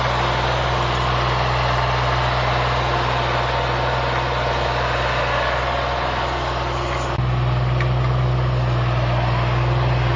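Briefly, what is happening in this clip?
Synchro Shuttle MS65 tractor's diesel engine running steadily under load while driving a rear rotary tiller through the soil.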